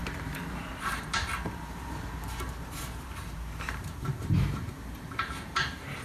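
Chrome radiator valve and its union nut being handled and turned by hand: scattered light metallic clicks and taps, with a dull knock about four and a half seconds in and two sharper clicks near the end.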